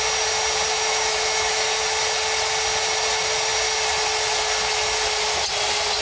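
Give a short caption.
Milwaukee cordless drill driving a Milwaukee step drill bit through 4 mm steel: a steady motor whine with the grinding of the bit cutting metal.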